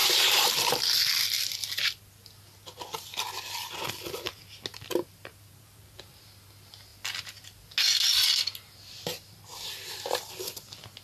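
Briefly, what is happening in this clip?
Plastic bubble wrap and bags crinkling and rustling as they are pulled from a cardboard box and unwrapped, in several bursts.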